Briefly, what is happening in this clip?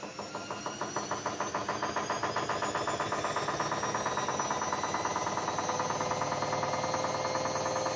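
Haier 7.5 kg front-loading washing machine doing the final spin of its wool cycle at the 800 rpm setting.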